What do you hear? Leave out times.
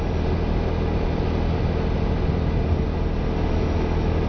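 A 250 cc motorcycle engine running at a steady cruising speed, holding one unchanging note with no gear changes or revving.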